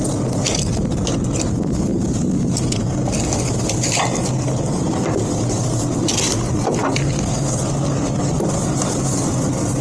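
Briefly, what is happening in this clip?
Towboat's engine running steadily at idle while the boat holds position.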